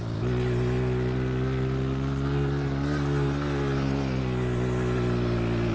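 Dirt bike engine running steadily under throttle on a hill climb, its pitch wavering slightly up and down.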